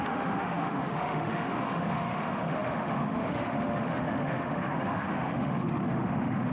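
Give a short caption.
Blue Angels F/A-18 Hornet jets flying past in formation. A loud jet roar carries an engine whine that falls slowly and steadily in pitch as they go by.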